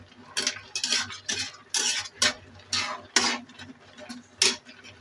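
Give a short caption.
A spatula scrapes and knocks against a metal pan as a thick mixture of grated carrot and bottle gourd in milk is stirred. The strokes come irregularly, sometimes several in quick succession.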